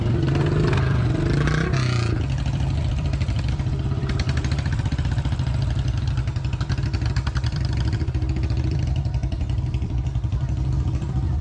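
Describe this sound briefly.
Several motorcycle engines running and revving as the bikes ride slowly past, over a steady low rumble.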